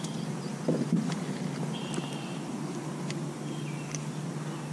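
Two quick knocks about a second in, over a steady low hum, with a few faint high chirps later on.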